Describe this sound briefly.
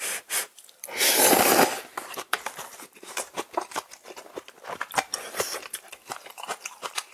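A person eating cup ramen up close: about six loud slurps of noodles, with wet chewing and crunching between them.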